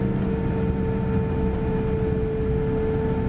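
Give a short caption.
Scania K280UB bus with its 9.3-litre five-cylinder DC9 diesel and ZF Ecomat six-speed automatic gearbox, heard on board while under way.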